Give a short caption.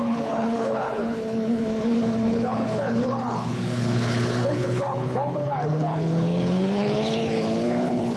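Several autocross cars racing together on a dirt track. Their engines rev up and down repeatedly as they power through the corners, several engine notes overlapping.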